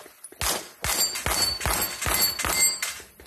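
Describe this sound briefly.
Handgun shots fired in quick pairs.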